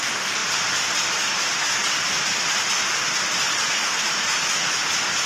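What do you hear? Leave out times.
Steady, dense clatter of many powerlooms running in a weaving shed, a fast, even rattle with no pauses.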